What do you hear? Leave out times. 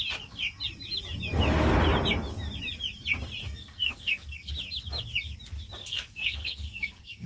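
A flock of young chickens peeping, many short, high, falling chirps overlapping without a break.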